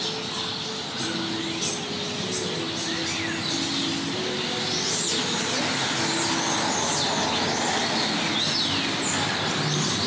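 A large flock of small birds chirping all at once, a dense overlapping chorus of short high chirps and quick downward-sweeping calls, over a steady hum of city traffic.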